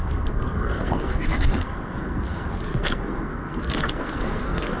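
A handful of scattered small clicks and crunches as a crappie is handled and unhooked, the jig worked out of its mouth by hand.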